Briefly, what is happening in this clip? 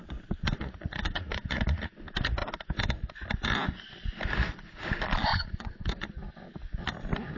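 Handling noise on a handheld camera's microphone: a continuous low rumble broken by many quick knocks and rustles as the camera is moved about.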